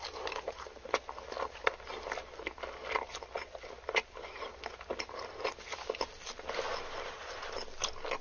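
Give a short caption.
Close-miked biting and chewing of a tall stacked cheeseburger with melted cheese: a dense, irregular run of wet clicks, smacks and soft crunches.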